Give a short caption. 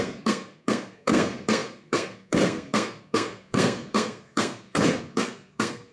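A steady percussion beat keeping time for a group drill.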